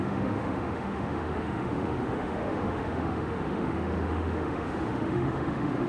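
Steady low background rumble with a faint hum, even throughout, with no distinct strokes or clicks.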